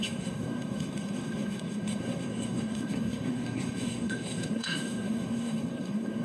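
Kitchen utensils and dishes being handled: scattered light clicks and taps over a steady low hum, with one sharp ringing clink about four and a half seconds in.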